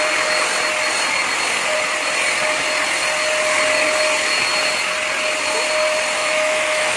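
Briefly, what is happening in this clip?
MAXHEALTH vacuum cleaner switched on, its motor spinning up at once to a steady whine with rushing air as the floor nozzle sweeps the tiled floor.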